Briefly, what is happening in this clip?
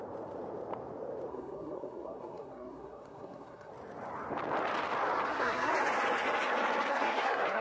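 T-38 Talon jet trainers flying past, their twin turbojet engines roaring in a series of swells that rise and fade as each jet passes.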